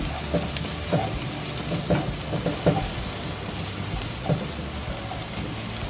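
Sliced onion and garlic sizzling in hot melted butter in a pan, stirred with a spatula that scrapes against the pan every second or so.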